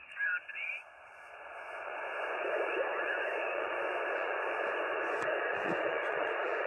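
Receiver audio from an Icom IC-706MKII in upper sideband on the 20-metre band as the tuning dial is turned: a brief snatch of garbled, off-tune sideband voice near the start, then steady band-noise hiss that swells over a couple of seconds. The hiss cuts out for a moment near the end.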